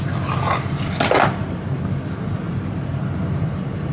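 Small cardboard soap box being opened by hand and the bar taken out: a faint rustle of card, then one short, sharp cardboard sound a little over a second in.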